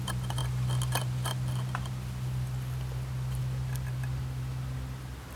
Poznan, Andrew's house, driveway - bricks
a pile of brick parts, listening what the individual bricks have to say in their peculiar language
12 August 2012, 10:39